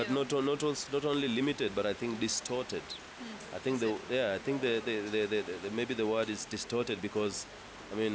GoDown Art Centre, South B, Nairobi, Kenya - What culture are we talking about...?
… I had been starting the recording somewhere in the middle of talking to Jimmy, so here Jimmy describes Ato’s performance in more detail…